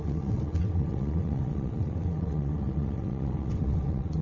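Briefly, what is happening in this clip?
Road and engine noise inside a moving car's cabin: a steady low rumble while driving a winding mountain road.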